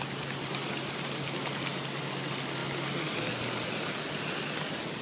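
Heavy rain pelting a car as it drives, with a steady low hum from the car underneath that drops slightly a little past halfway.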